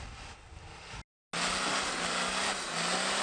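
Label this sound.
car engine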